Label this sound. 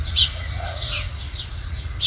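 bird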